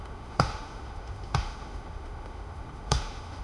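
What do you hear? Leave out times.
Wetterlings Forest Axe chopping into wood.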